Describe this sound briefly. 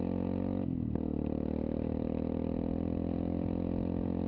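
Motorcycle engine idling steadily while stopped.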